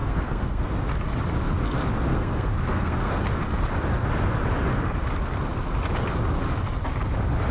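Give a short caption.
Trek Slash 9.9 enduro mountain bike ridden fast down a dirt trail: steady wind rushing over the camera microphone, with the rolling of the tyres and a constant clatter of the bike over the rough ground.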